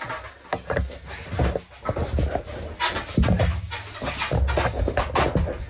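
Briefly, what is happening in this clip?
Breathing and handling noise close to a handheld phone as it is carried and repositioned, with scattered knocks and rustles.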